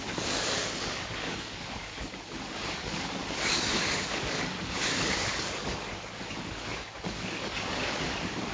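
Wind rushing over the microphone on a moving dog sled, a noise that swells and fades every second or two.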